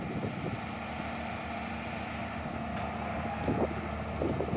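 Komatsu PC200 excavator's six-cylinder diesel engine idling steadily.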